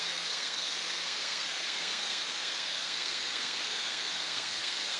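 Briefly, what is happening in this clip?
Small mountain waterfall pouring down a rocky cliff face: a steady rush of falling and splashing water.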